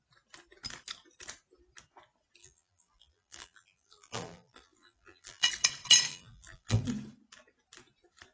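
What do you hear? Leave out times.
Chopsticks and a metal spoon clicking and scraping against a ceramic serving plate while picking meat off a whole fish, in scattered light taps.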